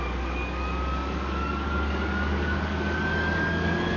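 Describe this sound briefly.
Case IH 7120 combine running on a test after a repair to its rotor drive, with a steady low engine hum and a whine that climbs slowly in pitch and grows louder as the machine speeds up.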